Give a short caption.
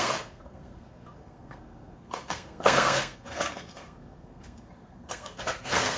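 Milwaukee cordless impact tool, three short bursts, backing quarter-inch bolts out of an aluminium sprint car wheel, with clicks of metal parts being handled between the bursts.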